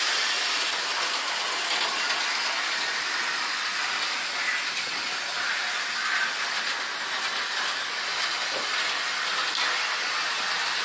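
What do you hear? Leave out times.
OO gauge model trains running on the layout.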